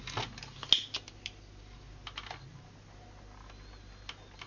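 Scattered light clicks and taps, the loudest about a second in, from a soldering iron tip and a hand-held desoldering pump being worked against a solder joint on a circuit board.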